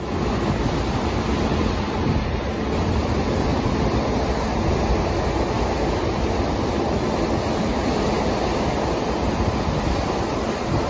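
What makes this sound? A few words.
bow wave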